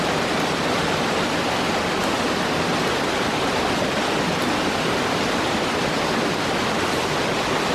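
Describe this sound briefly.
Steady rushing of flowing stream water, an even hiss with no change in level.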